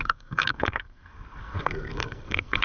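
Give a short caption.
Water sloshing and gurgling around a camera held underwater while snorkeling.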